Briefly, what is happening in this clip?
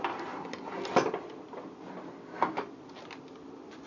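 A metal spoon scraping and knocking against a stainless-steel saucepan of melted garlic butter: a few faint, scattered scrapes and clinks.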